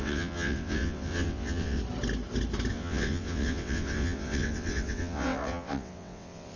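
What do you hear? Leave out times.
A engine mounted on a stand, running through short open exhaust headers.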